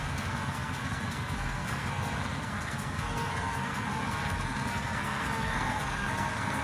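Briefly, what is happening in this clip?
2004 New Holland TC56 combine harvester running steadily while cutting and threshing wheat: even engine and machinery noise, with a faint whine that comes and goes.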